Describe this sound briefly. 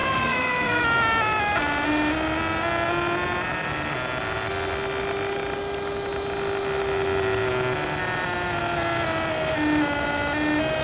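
Printrbot kit 3D printer's stepper motors whining while the print head traces a circle. The pitch glides up and down in slow arcs.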